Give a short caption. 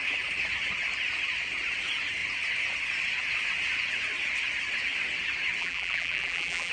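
A large flock of 18-day-old broiler chicks peeping continuously, a dense, steady chorus of high-pitched calls.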